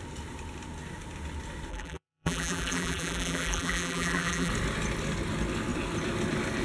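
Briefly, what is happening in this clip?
HO-scale Mehano model train running on sectional track: a steady whir of the small electric motor with the rolling rattle of wheels on rail.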